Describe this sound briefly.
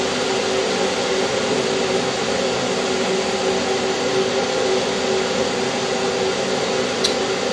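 Steady mechanical hum with a constant tone, like an appliance or fan running, and a few faint ticks.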